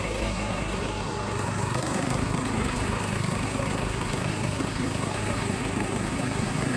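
Predator 212 single-cylinder four-stroke engine on a Beaver Dam Mud Runner longtail mud motor running steadily under load, driving the boat, with water churning behind the stern. It gets a little louder about one and a half seconds in.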